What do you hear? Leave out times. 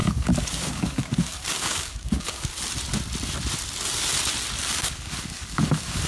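Plastic packing wrap crinkling and cardboard box flaps rustling as an earth auger powerhead is lifted out of its box and unwrapped, with irregular knocks and clicks from the handling.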